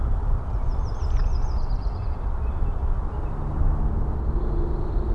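Wind buffeting the microphone in a steady rumble, with a bird singing a short warbling trill that steps down in pitch about half a second in.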